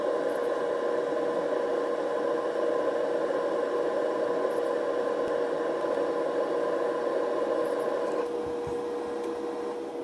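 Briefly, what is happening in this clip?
Steady electric hum with a steady whine from the drawing robot arm's servo motors as it moves the marker around a circle.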